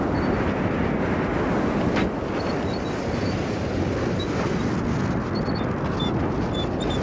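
Wind buffeting the microphone over a rough sea, a steady rushing noise, with one sharp click about two and a half seconds in.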